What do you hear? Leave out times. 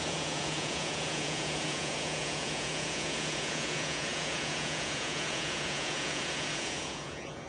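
Jet engine noise heard through an airliner window.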